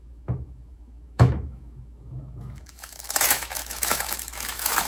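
Two knocks in the first second and a half, then clear plastic bag packaging crinkling steadily from about three seconds in as the kit is handled and opened.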